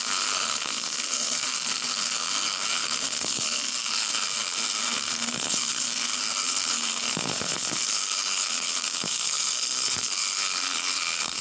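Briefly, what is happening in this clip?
MIG welding arc running, a steady hiss as a weld bead is laid to join a steel cup to its base plate.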